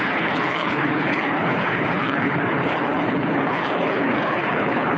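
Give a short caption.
F-35C Lightning II's single Pratt & Whitney F135 jet engine at full power with afterburner lit as the fighter pulls up into a steep climb.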